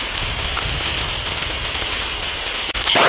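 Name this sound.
wire brush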